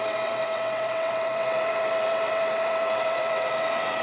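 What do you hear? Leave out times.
E-flite Blade SR electric RC helicopter in flight: a steady high whine from its motor and rotor that wavers slightly in pitch.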